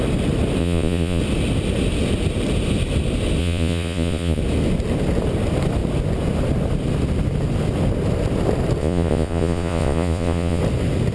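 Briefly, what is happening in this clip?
A car driving along a country road: steady, loud road and wind rumble.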